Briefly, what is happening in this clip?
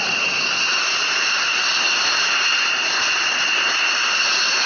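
F-16 fighter's Pratt & Whitney F100 turbofan running steadily on the ground: a loud, even rushing noise with a steady high whine over it.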